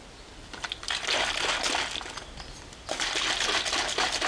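Water-filled plastic Isostar sports bottle shaken hard upside down in two bouts, starting about one and three seconds in: water sloshing inside and the plastic body crackling. This is a leak test of the screw cap, and the bottle seals without dripping.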